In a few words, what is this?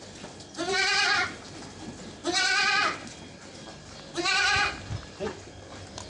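goat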